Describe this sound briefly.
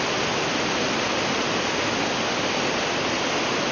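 A steady, even rushing noise with no rhythm or change.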